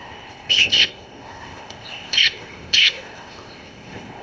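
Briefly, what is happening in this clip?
Budgerigars chirping: short, sharp calls at irregular intervals, some single and some in quick runs of three or four.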